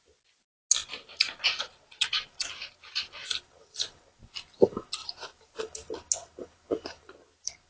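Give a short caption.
Close-miked chewing of a mouthful of food: many small, irregular smacks and clicks.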